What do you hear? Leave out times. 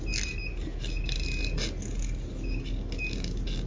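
Small craft scissors cutting a spiral out of paper: a run of faint, irregular snips.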